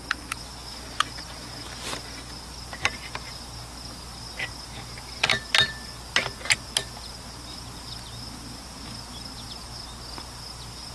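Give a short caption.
Steady high chirring of crickets.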